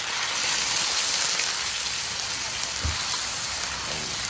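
Blended lemongrass, garlic, ginger and shallot paste sizzling steadily in hot oil in a wok, stirred with a metal spatula, with a soft knock about three seconds in. The paste is being fried until the oil separates from it.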